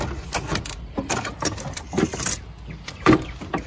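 A car battery's plastic case clicking and knocking against its tray and hold-down bracket as it is gripped and lifted out by hand, with one louder knock about three seconds in.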